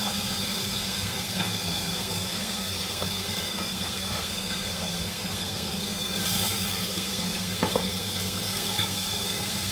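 Steady sizzling hiss of pork belly frying in oil in a covered wok, with oil splattering under the lid and a few faint ticks, over a steady hum.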